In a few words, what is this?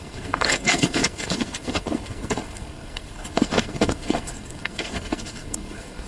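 handling noise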